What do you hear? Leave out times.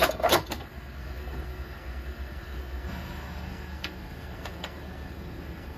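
Knocks and clatter of outdoor gear being handled at an SUV's cargo area over a steady low rumble.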